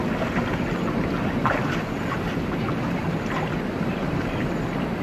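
Water sloshing and swirling as people wade waist-deep through a muddy canal, with a few small splashes.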